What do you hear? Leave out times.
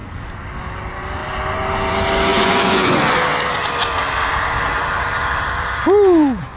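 Arrma Limitless RC speed-run car on 8S power making a full-speed pass of about 122 mph.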